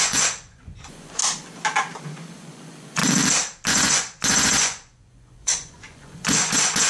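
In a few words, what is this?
airsoft gun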